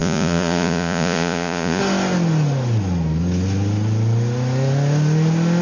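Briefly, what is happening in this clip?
Race car engine heard from inside the cockpit, cruising at part throttle.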